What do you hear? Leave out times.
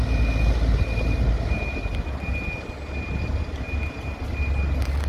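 Single-deck diesel bus reversing out of a stand.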